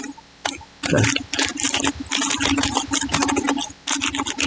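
Computer keyboard typing: a fast run of keystroke clicks starting about a second in, with a brief pause near the end.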